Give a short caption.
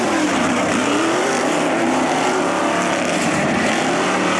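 Ford Bronco tuff truck's engine revving hard, its pitch rising and falling again and again.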